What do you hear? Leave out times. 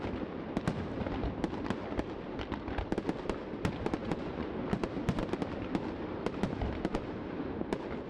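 Fireworks display: aerial shells bursting in a dense, unbroken barrage of bangs and sharp cracks.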